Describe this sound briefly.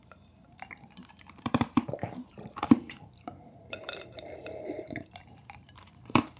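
Close-miked drinking from a cup: repeated gulps and swallow clicks.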